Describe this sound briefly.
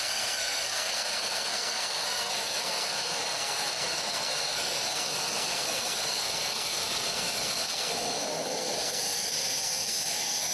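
Dutch F-35A Lightning II's Pratt & Whitney F135 turbofan running on the ground: a steady high whine of several tones over a rushing noise.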